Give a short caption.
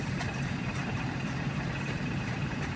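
Heavy diesel engines of a Sany excavator and a concrete mixer truck running at a concrete pour.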